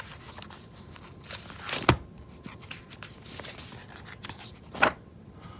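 Paper pages of a ring binder being handled and turned, a soft rustling with two sharper crackles, about two seconds in and again near five seconds.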